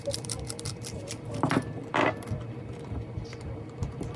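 Light metallic clicks and clinks of a hex driver, small screws and the metal engine mount being handled while a Traxxas TRX 2.5 nitro engine is taken apart, with two louder clunks close together a little under two seconds in.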